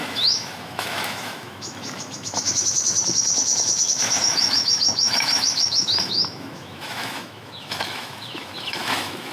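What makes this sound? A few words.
knife chopping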